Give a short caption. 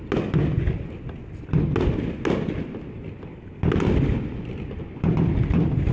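Aerial fireworks shells bursting overhead.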